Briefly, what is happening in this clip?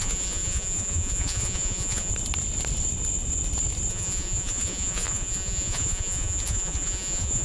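Night insect chorus: a steady high-pitched trill that never lets up, over a low rumble, with scattered faint clicks.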